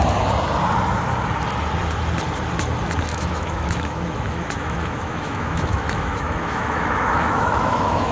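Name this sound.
bicycle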